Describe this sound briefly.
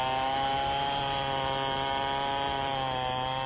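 Large two-stroke chainsaw ripping lengthwise through a molave log, running steadily under load.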